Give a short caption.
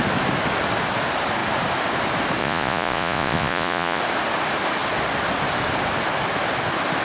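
Small creek tumbling down a rocky cascade, a steady rush of water.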